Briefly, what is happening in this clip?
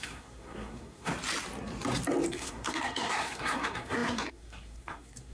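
Hands handling a soft, crumbling block of tofu on a plastic cutting board, with paper-towel rustle.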